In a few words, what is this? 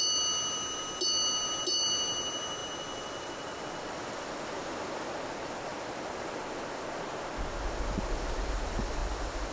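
bell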